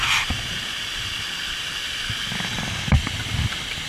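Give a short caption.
Steady rushing hiss of a small waterfall cascading over granite ledges, broken by occasional sharp knocks and low thumps of the handheld camera being handled.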